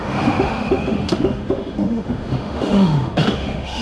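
A man coughing and clearing his throat as he catches his breath after being roughly held down, with two sharper coughs about a second in and again near the end.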